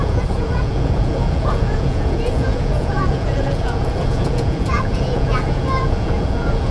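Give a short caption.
Interior of a Rennes metro line B train running between stations.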